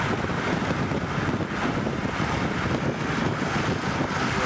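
Strong wind buffeting the microphone over the steady rumble of a moving vehicle.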